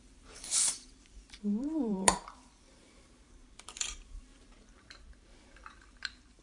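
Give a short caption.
Sparkling guava juice poured from a glass bottle into a glass of iced green tea, with ice and a metal straw clinking and tapping against the glass.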